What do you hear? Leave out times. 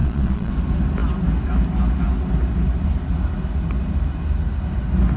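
MTR South Island Line train running through a tunnel, heard from inside the car: a steady low rumble of wheels on track.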